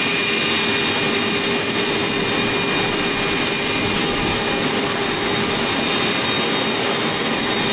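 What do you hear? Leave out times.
Steady whine and rush of aircraft turbine machinery on the flight line, several unchanging tones over a hiss.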